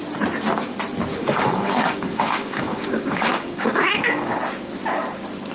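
Hairless cat meowing in several short calls while it leaps at a string toy, the loudest call about halfway through, with knocks and scrabbling from its paws in between.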